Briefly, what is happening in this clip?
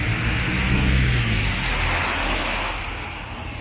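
A car passing on a wet road: engine hum.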